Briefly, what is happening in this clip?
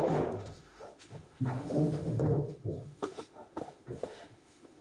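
Handling noise from stage equipment being set up.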